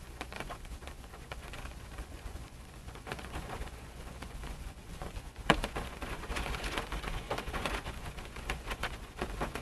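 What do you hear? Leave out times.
Rain falling on a car's roof and windshield, heard from inside the cabin: a steady patter with scattered louder drops tapping now and then.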